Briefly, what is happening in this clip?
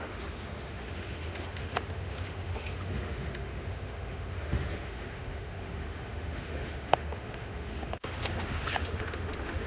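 River water moving around an inflatable raft, with steady wind rumble on the microphone and a few small sharp knocks.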